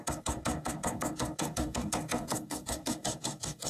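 Rapid, even tapping on a thin plastic cutting board sprinkled with magnetite sand, about six to seven taps a second. The tapping jostles the grains so they settle along the magnetic field lines between the magnets.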